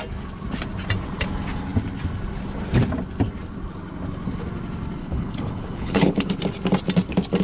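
A boat engine idling steadily, with knocks and clatter on the deck as the lobster is handled and measured. There is a sharper knock about two and a half seconds in and busier clattering near the end.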